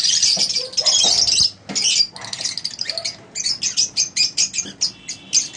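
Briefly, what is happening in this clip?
A flock of Fischer's lovebirds chattering.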